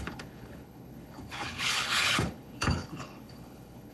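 Bottom of a drinking glass rubbed in granulated sugar on a plate, a gritty scrape lasting under a second, followed by two sharp knocks of the glass against the plate about half a second apart.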